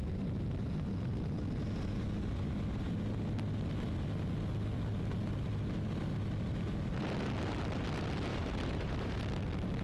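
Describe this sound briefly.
Onboard sound of a small aerobatic biplane in flight: the piston engine and propeller drone steadily while wind rush over the microphone swells and eases several times as the plane manoeuvres.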